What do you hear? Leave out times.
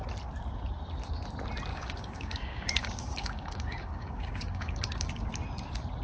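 Mute swans and cygnets dabbling at the water's surface as they feed: soft irregular splashes, drips and small bill clicks.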